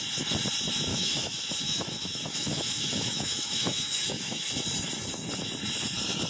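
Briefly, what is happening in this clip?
Cab noise of S.P.&S. 700, a 4-8-4 steam locomotive, under way: a loud, constant hiss with a thin steady high whine, and irregular knocks and rattles throughout.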